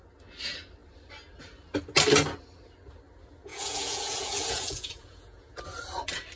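Water running or pouring for about a second and a half, a little past the middle, as when filling a container. About two seconds in there is a loud double knock.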